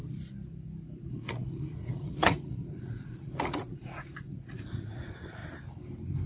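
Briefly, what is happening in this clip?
Canon iP2770 inkjet printer: several sharp clicks as the ink cartridge is pushed into its carriage and the cover is shut, over a steady low hum.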